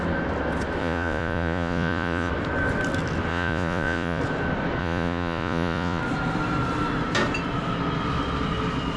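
Steady mechanical hum from a vehicle, with a high whine that slides slightly lower in pitch in the second half. A single sharp click about seven seconds in.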